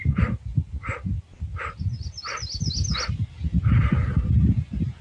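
A person exhaling in 'bump breathing', pushing the breath out through pinched lips in a series of short, evenly spaced puffs, about one every two-thirds of a second.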